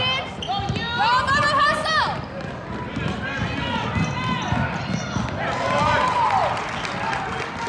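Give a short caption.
A basketball being dribbled and bouncing on a hardwood gym floor during a youth game, with voices from players and the sideline ringing through the large gym.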